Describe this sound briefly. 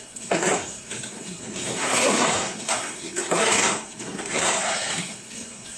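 Cattle eating hay at a wooden feed trough: hay rustling and chewing.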